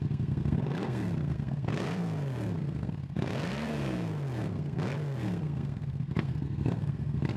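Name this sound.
motorcycle engine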